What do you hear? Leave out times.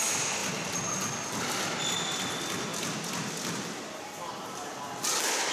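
Squash ball and racket play: the ball is struck and thuds off the court walls.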